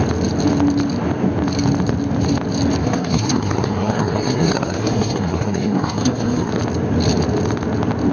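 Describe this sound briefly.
Steady road noise of a moving vehicle: engine and tyres rumbling on the road, with a faint engine hum that slowly drifts in pitch.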